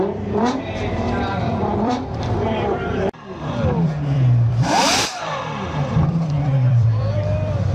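Ferrari F12berlinetta's V12 being revved in repeated blips while parked, the engine note climbing and falling away again. A sharp, loud burst comes about four and a half seconds in, at the top of one rev.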